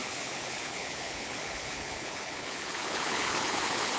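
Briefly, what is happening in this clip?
Coliseum Falls, a small stepped cascade pouring over rock ledges, giving a steady rush of falling water.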